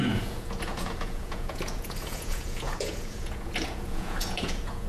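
A person picking up a glass and drinking from it between songs, with faint small clicks, sips and swallows.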